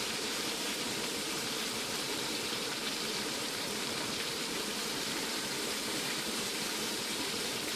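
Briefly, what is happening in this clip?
Vegetable skewers and an aubergine slice sizzling in hot oil in a frying pan, a steady, even sizzle throughout.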